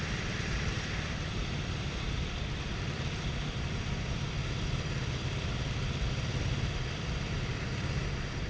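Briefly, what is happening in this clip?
A motor vehicle's engine running steadily.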